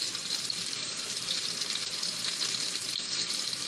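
Mahi mahi fillets frying in a pan of hot butter, oil and minced garlic: a steady sizzle with small scattered crackles of spitting fat and one sharper pop about three seconds in.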